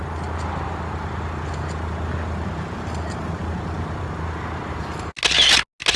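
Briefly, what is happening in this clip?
A steady low hum for most of the stretch.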